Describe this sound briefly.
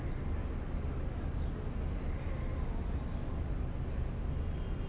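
Steady traffic noise of a busy city street, with a heavy low rumble, from cars idling in stopped traffic.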